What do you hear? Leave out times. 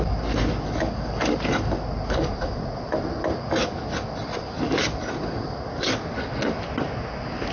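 Irregular sharp clicks, snaps and scrapes of something being handled or cut by hand, over a faint steady high tone.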